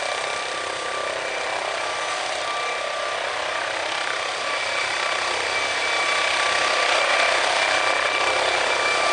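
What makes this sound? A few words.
helicopter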